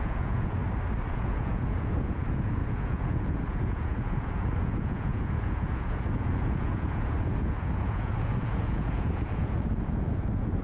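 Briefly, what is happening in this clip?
Loud, steady wind rush and road noise at expressway speed, heard from a camera mounted on the outside of a moving car, mixed with engine noise.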